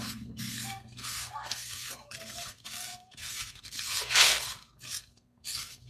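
Quick hand-rubbing strokes, about two a second, as loose soil is wiped off a freshly repotted golden barrel cactus and its plastic tray. The loudest stroke comes about four and a half seconds in.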